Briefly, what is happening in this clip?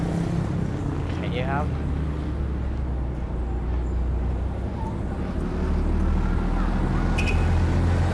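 Road traffic on a busy street: a steady low engine rumble from passing vehicles, including a city bus going by close alongside.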